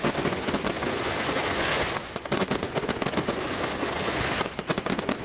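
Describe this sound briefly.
Aerial fireworks display.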